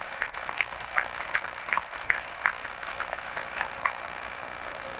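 Scattered handclapping from the squash spectators, sharp claps about three a second over a low crowd murmur, dying out about four seconds in.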